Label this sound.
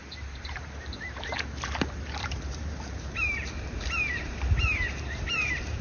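bird call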